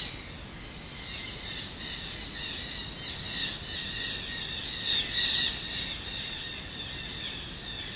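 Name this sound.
animal chorus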